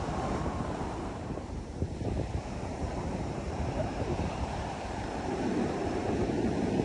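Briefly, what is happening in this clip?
Ocean surf breaking and washing up the sand, with wind buffeting the microphone.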